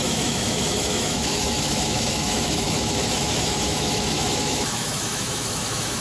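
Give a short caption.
Thinly sliced meat sizzling on a hot round griddle plate, a steady hiss over a low rumble.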